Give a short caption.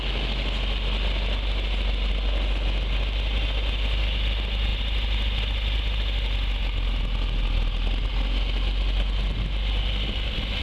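John Deere 4520's six-cylinder turbo diesel engine idling steadily.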